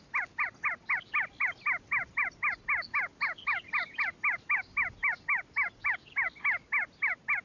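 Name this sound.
partridge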